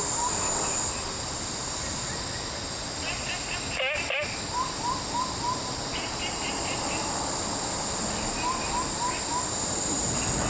青蛙ㄚ 婆的家, Taomi Ln., Puli Township - In the morning
Insects sounds, Frogs chirping, Bird calls, Chicken sounds, Cicadas called
Zoom H2n MS + XY